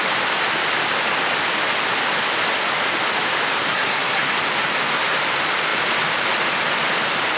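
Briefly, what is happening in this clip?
A mountain stream cascading over rocks: a steady, even rush of water that cuts in suddenly from silence.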